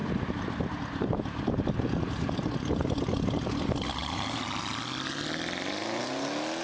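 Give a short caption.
Porsche Cayenne Turbo S twin-turbo V8 revved again and again while standing, each blip rising and falling back, heard from behind at the exhaust.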